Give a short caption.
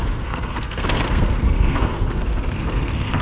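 Mountain bike riding down a loose, stony dirt trail: tyres crunching over gravel and rocks, with frequent rattles and knocks from the bike over bumps and a steady wind rumble on the microphone.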